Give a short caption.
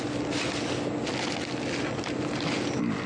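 Plastic trash bags and packaging rustling and crinkling in irregular bursts as gloved hands dig through them, over a steady low hum.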